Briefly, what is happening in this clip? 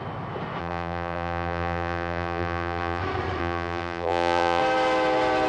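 Steady rumble of a diesel freight locomotive's cab underway.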